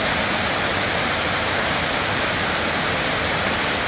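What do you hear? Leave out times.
Steady rush of a mountain creek flowing over rocks.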